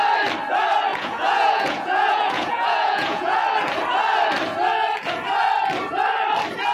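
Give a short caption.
A crowd of men chanting a noha in unison while beating their chests in matam.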